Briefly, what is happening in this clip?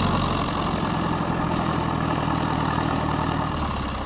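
Case International 856 XL tractor's six-cylinder diesel running through an open exhaust pipe with no muffler.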